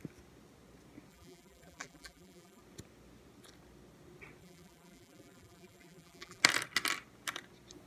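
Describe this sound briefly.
Tiny ice cubes being pushed out of a frozen silicone pop-it mold, giving scattered sharp clicks and clinks as they pop free.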